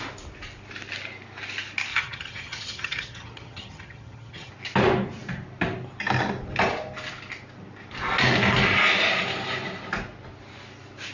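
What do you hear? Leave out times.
A metal baking tray knocked and clattered.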